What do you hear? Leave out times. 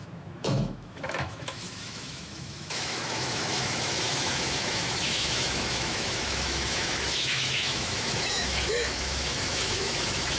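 Shower water running.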